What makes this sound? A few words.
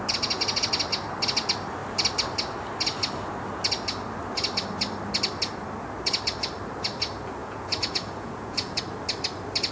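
wren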